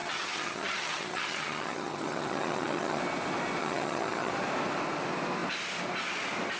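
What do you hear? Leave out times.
NSW C36-class steam locomotive 3642 hissing steam steadily.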